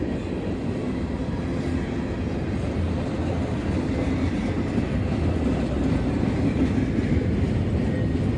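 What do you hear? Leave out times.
Freight train cars (covered hoppers and boxcars) rolling past at close range: a steady, loud rumble of steel wheels running on the rails.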